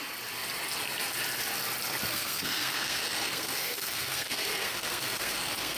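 Steady background hiss, with one sharp click about two seconds in.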